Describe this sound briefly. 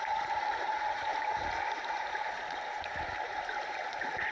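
Underwater sound picked up by a camera held below the surface.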